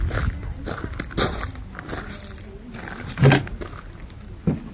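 Footsteps crunching on gravel at a walking pace, with one louder knock about three and a half seconds in as the wooden garden gate is reached.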